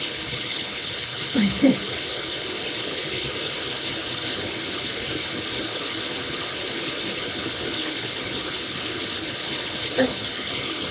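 Water running steadily from a bathroom tap into a sink.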